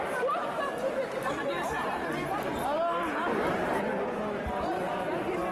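Many people talking at once in a sports hall: overlapping chatter of several voices, with no single speaker standing out.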